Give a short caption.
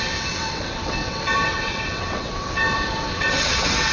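China-built 2-8-2 steam locomotive 3025 pulling its train of coaches past at low speed.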